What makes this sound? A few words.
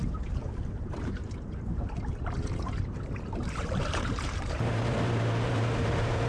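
boat motor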